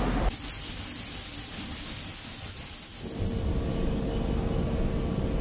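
A low machine rumble cuts about half a second in to a steady, bright hiss. Past the middle, this gives way to a low rumble with a steady high-pitched whine over it.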